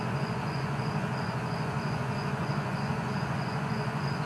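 A cricket chirping steadily, high-pitched, about two or three chirps a second, over a steady low hum.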